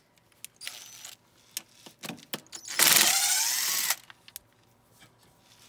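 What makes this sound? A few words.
impact driver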